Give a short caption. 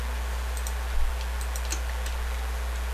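Computer mouse clicking: scattered faint, sharp clicks over a steady low electrical hum.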